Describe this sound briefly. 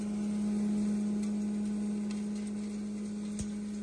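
A 7.5 hp cattle feed grinder with a blower-cyclone running with a steady hum while dry chopped plant material is fed into its hopper from a sack.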